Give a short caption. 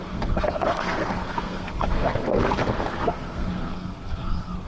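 Kayak paddle strokes.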